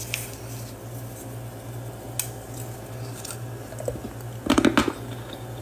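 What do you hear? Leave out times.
Fingers squeezing and crushing cornstarch chunks in loose powder.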